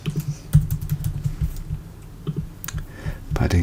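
Computer keyboard typing: a short run of separate key clicks as a word is typed into a text box.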